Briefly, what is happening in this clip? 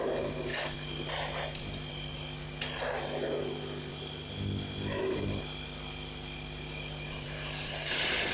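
Elephants drinking from a water pipe: irregular splashing and sucking noises.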